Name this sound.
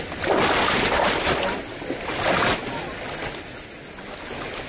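wading splashes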